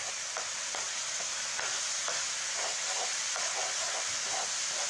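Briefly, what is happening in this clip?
Minced garlic and other chopped ingredients sizzling in hot oil in a nonstick frying pan, a steady frying hiss, with a metal ladle scraping and clicking against the pan.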